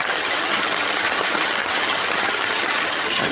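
A steady hiss like rainfall, with sharp drip-like ticks about every half second. Near the end there is a brief bright burst and a short rising tone.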